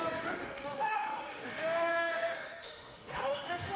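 A basketball being dribbled on a hardwood gym floor during play, with players and spectators calling out over it, all echoing in a large gym.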